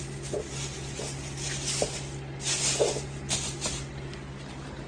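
Crinkly rustling and handling noises, coming in irregular bursts over the first four seconds or so, over the steady low hum of a portable heater running.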